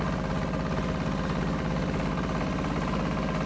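Boat engine running steadily with a fast, even throb.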